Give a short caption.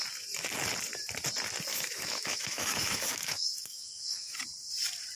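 A steady high-pitched insect chorus.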